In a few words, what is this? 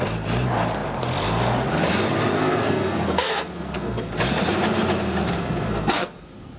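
car engine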